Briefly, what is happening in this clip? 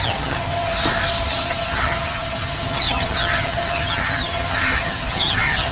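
Birds chirping: many short, high, falling chirps scattered throughout, fairly faint.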